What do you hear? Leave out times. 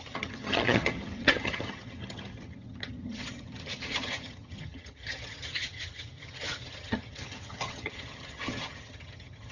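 Plastic-gloved hands tossing noodles and seaweed in a stainless steel mixing bowl.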